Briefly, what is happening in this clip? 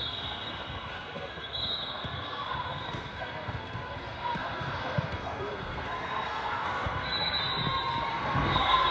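Busy volleyball hall ambience: balls thudding on the floor and off hands across the courts, over a crowd of many voices.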